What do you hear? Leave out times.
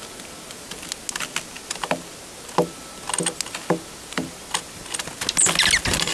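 Small birds feeding at a wooden platform seed feeder.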